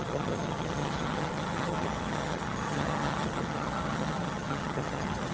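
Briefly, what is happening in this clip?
Steady road and engine noise of a van driving at road speed, heard from inside its cabin.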